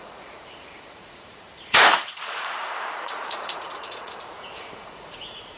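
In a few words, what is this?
pistol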